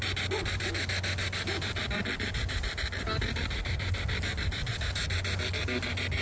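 Spirit box sweeping through radio stations: hissing static chopped into a rapid, even stutter over a steady low hum, with brief scraps of sound breaking through.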